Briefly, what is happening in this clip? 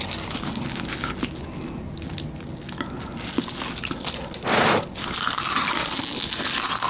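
Close-miked eating: chewing and slurping stir-fried ramen noodles wrapped in dried laver, with many wet mouth clicks and smacks and the crisp crackle of the dry seaweed.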